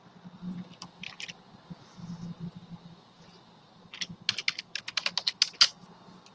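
Computer keyboard typing faintly: a couple of isolated key clicks about half a second in, then a quick run of about ten keystrokes between three and a half and five and a half seconds in as a short command is typed into a terminal.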